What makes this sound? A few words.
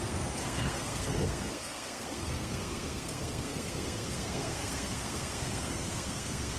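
stream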